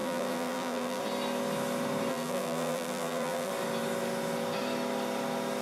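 Pressure washer running with a steady motor-and-pump hum while its jet sprays water onto a car wheel and tyre.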